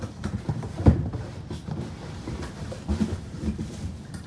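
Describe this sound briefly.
Handling noises in a small room: scattered knocks, clicks and clunks of objects being moved and set down.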